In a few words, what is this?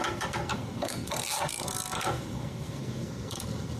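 ratchet wrench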